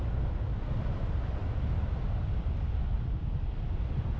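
Sea surf breaking and washing on a beach, a steady rush of waves, with wind buffeting the microphone as a low rumble underneath.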